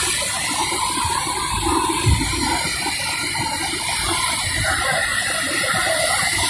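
Fire hose spraying water onto a burning car, a steady noise of water spray with no breaks.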